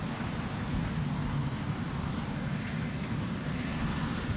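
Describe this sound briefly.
New Holland CR10.90 combine harvester working through standing oilseed rape: a steady drone from its diesel engine and threshing machinery, with a low rumble under it.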